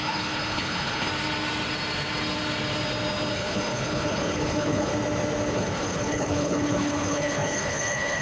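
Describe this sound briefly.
Twin jet engines of a Boeing 767-300ER airliner running in a steady roar with a high whine, as the aircraft rolls along close by after landing. The whine's tones shift as it goes past.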